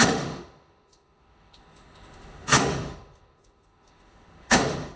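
Three shots from a Glock 31 in .357 SIG fitted in a CAA Micro Conversion Kit carbine, each a sharp crack with a short echoing tail off the walls of an indoor range. The shots come about two and a half seconds and then two seconds apart.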